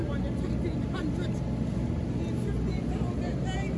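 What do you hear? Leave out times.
A steady low rumble, with scattered voices of people talking and calling.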